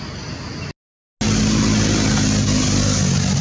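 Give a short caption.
Steady engine hum with hiss.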